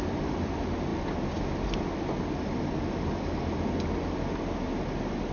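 Steady low rumble of a car's engine and tyres on the road, heard from inside the cabin while driving along a street.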